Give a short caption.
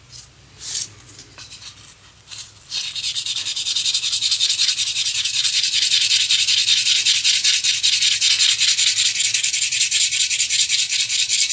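A small metal plate from an old spirit level is hand-sanded on 1200-grit wet-and-dry paper.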